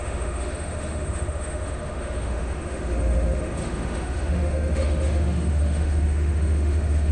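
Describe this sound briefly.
A vaporetto water bus's engine drones steadily under way, with the hiss of its wake and wind along the hull.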